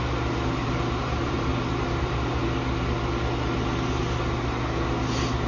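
Steady mechanical hum of a washroom ventilation fan running, an even low drone that does not change.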